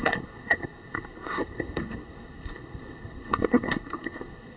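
Sharp knocks and clicks of gear being handled on a fishing kayak: a quick cluster right at the start and another about three and a half seconds in.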